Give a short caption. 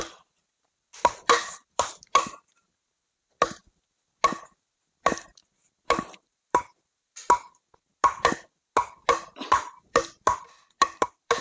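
A tool striking wood.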